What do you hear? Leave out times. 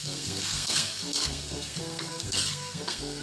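Pork pieces frying and sizzling in a metal wok while a metal spatula stirs them, browning them golden.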